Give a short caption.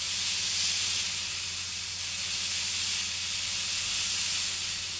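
Steam hissing loudly from Reading & Northern 2102, a T-1 class 4-8-4 steam locomotive, swelling and easing several times over a steady low hum.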